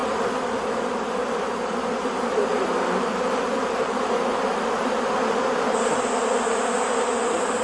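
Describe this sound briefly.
A honeybee swarm pouring out of its hive.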